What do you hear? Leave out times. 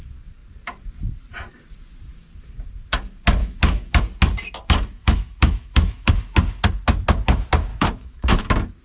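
Claw hammer striking brown sheet-metal roof flashing.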